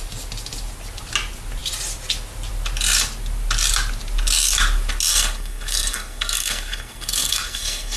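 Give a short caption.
Glue roller run in quick repeated strokes over a paper doily.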